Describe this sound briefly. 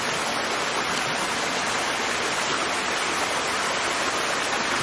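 Small mountain creek rushing over rocks and a low cascade: a steady, even rush of water.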